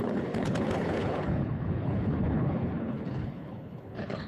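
Daytime aerial fireworks barrage: a dense, continuous crackle of many small reports, with a cluster of sharper bangs in the first second. Near the end a whistle starts and falls in pitch.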